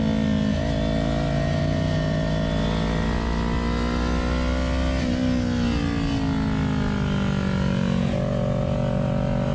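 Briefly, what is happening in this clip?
2020 Kawasaki Ninja 400's parallel-twin engine at track riding speed. The engine pitch climbs under throttle and falls off several times, with sudden drops at gear changes.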